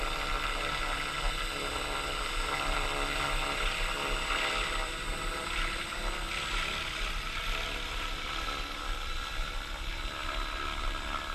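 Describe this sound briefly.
Radio-controlled helicopter UAV flying with a 1.5 kg payload slung beneath it, its main rotor and power unit running with a steady whine.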